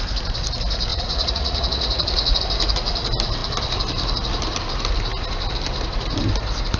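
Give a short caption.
A small live-steam garden-scale model steam locomotive running along the track with its train of cars, over a steady high-pitched hiss.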